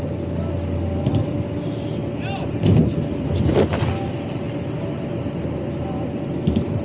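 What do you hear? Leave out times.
Steady machine hum with a constant mid-pitched tone: a petrol generator running the blower that keeps an airbag lander inflated.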